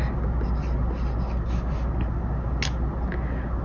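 A pencil writing on paper in a ring binder, a soft, steady scratching as the letters are formed, with one sharp tick about three seconds in.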